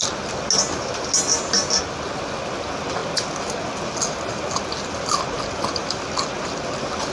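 Close-miked wet eating sounds of panta bhat, rice soaked in water, eaten by hand from a steel plate: scattered irregular smacks and squelches of fingers in the watery rice and of mouthfuls. They are busiest between about a half and two seconds in.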